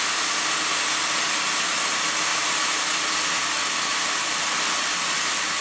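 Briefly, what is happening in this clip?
Electric drill motor driving an ER20 collet milling spindle, running with a steady high whine. Its speed is set through an AC variable voltage regulator.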